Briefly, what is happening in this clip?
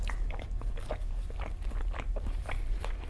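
Close-miked mouth sounds of a person chewing food, a steady run of small irregular wet clicks and smacks.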